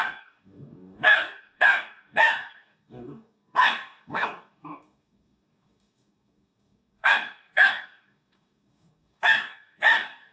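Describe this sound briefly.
A three-month-old Australian Shepherd puppy barking at a shot glass: short, sharp barks in quick clusters of two to five.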